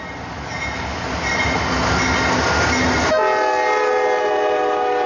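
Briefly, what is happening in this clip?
Norfolk Southern freight train led by a GE D9-44CW locomotive sounding its horn.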